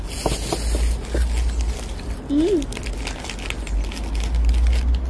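Crinkling and tearing of a small plastic snack wrapper being opened by hand. About two and a half seconds in there is a brief vocal sound, and low wind rumble on the microphone runs under it.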